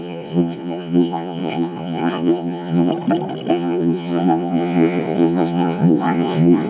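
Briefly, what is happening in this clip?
Air bubbles bubbling and gurgling underwater in a fish tank, heard through a submerged camera.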